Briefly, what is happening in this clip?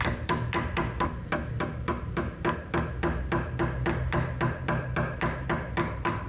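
Claw hammer knocking a roll pin into the drilled hole through an IH 1066 transmission's countershaft nut and shaft.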